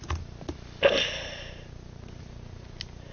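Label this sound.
room tone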